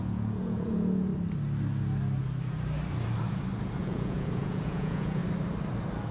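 Street traffic with small motorcycle engines passing close by, their steady hum rising and falling in pitch as they go past.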